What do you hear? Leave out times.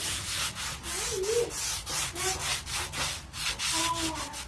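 A damp cloth rubbed back and forth over a raw timber slab in quick, repeated strokes, wetting the wood.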